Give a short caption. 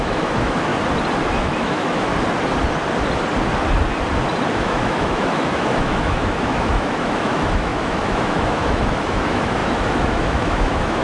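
Steady rush of river water running over shallow rocky riffles, with wind buffeting the microphone.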